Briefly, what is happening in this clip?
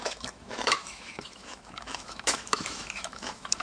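Eating at close range: chewing and mouth sounds mixed with a metal spoon clinking and scraping on ceramic plates, many short sharp clicks throughout.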